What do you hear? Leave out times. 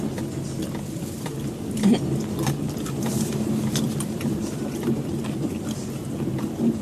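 Low, steady engine hum inside a Subaru Forester's cabin as it drives slowly over packed snow and ice.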